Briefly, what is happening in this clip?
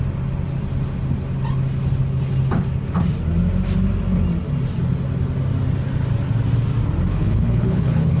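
Dennis Dart SLF bus's diesel engine and Allison automatic gearbox, heard from inside the saloon.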